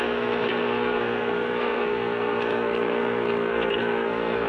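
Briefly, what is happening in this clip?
An engine running at a steady drone, holding one pitch with no revving or change throughout.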